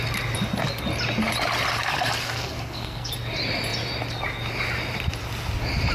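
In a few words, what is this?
dog splashing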